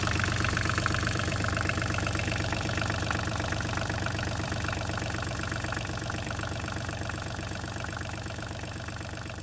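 Volvo Penta D1-30 three-cylinder marine diesel idling steadily, slowly fading away.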